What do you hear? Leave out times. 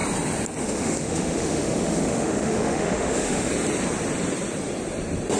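Surf washing onto a sand beach, with wind buffeting the microphone.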